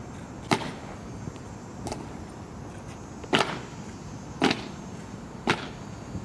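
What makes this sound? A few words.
marching boots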